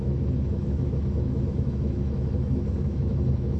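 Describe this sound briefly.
Interior sound of a NABI 40-SFW transit bus with a Caterpillar C13 ACERT diesel engine, running steadily.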